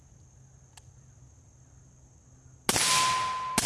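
Two suppressed 5.56 rifle shots, about a second apart near the end, from a 7.5-inch-barrel AR short-barreled rifle with a Liberty Triumph suppressor. They are still pretty loud. After the first shot a steady ringing tone sets in, the steel target ringing from the hits.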